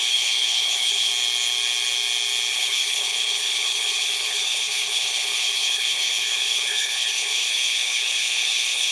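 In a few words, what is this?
rotary tool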